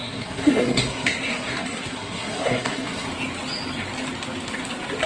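Bird calls in the background: a few short, high chirps and a lower call about half a second in, with a falling call near the middle, over steady room noise.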